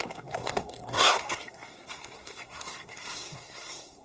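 Silicone pop-it fidget toy being handled and squeezed: irregular crackly rubbing, with one louder squeaky rub about a second in.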